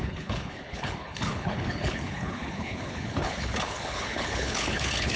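Hankai Tramway streetcar No. 502 rolling past at close range: a low running rumble with irregular knocks from its wheels over the rail joints and points.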